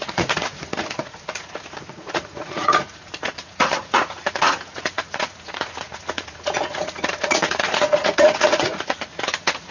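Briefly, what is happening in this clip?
Irregular knocks, cracks and clinks, as of things being handled.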